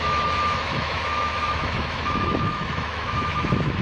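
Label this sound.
backup alarm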